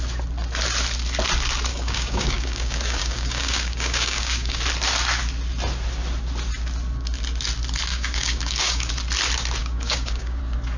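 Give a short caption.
Crinkling, rustling and tearing of a 2019 Panini XR football card box and its foil pack wrapper as they are opened by hand, in irregular bursts, with cards being handled.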